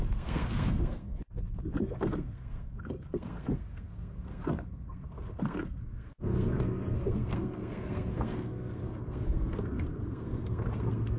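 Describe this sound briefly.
Water lapping and splashing around a Sea-Doo Fish Pro jet ski, with scattered small clicks.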